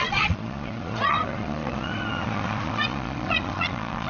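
A steady low engine hum, with a person's voice calling out briefly twice over it.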